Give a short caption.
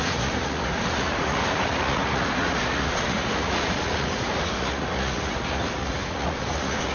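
CSX freight train cars rolling past, a steady rumble of wheels on rail with irregular clicks as the wheels pass over rail joints.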